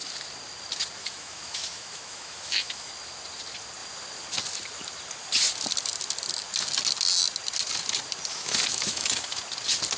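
Footsteps on a bamboo footbridge: dry bamboo slats crackling and clicking underfoot, a few at first and thickening into a steady crackle about halfway in. A faint steady high-pitched hum runs underneath.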